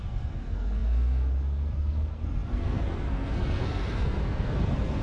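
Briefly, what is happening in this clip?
Wind buffeting a roof-mounted action camera on a moving minivan, over road noise.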